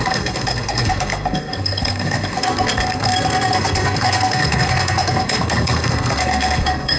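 A metal spoon stirring thick yogurt and ground spices in a glass bowl, scraping and clicking against the glass in quick irregular strokes, over a steady faint hum.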